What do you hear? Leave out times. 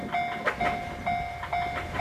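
A railway warning signal pulses steadily as a KiHa 189 diesel limited express approaches.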